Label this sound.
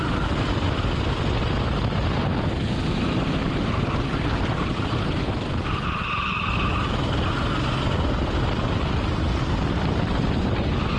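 go-kart engine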